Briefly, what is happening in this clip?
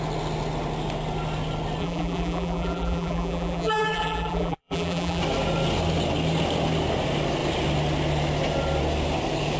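Darjeeling Himalayan Railway narrow-gauge locomotive sounding its whistle.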